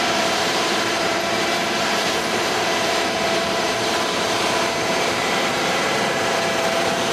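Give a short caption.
Busy city street traffic: buses and cars running through an intersection, with a steady engine hum carrying several held tones.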